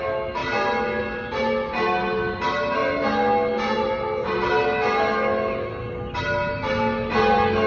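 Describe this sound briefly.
Church tower bells rung one after another in a quick, unbroken sequence, each strike ringing on under the next.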